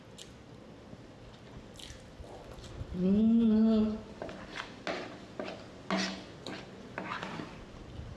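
A woman hums a drawn-out, wavering "mmm" of enjoyment with her mouth full, about two and a half seconds in, then chews a mouthful of rice-and-bean scramble with wet mouth smacks and several sharp clicks, with a brief second hum about five and a half seconds in.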